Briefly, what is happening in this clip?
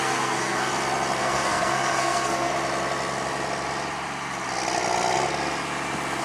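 Diesel engine of a Challenger MT rubber-tracked tractor running steadily while it turns with a mounted reversible plough.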